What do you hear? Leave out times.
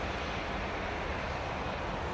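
Airbus A320 jet engines running at idle as the airliner taxis, a steady, even hum with no change in pitch.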